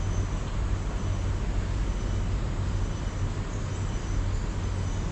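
Steady outdoor background noise: an even hiss with a low hum underneath, and no distinct event.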